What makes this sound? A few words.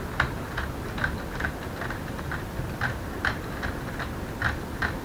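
toy gears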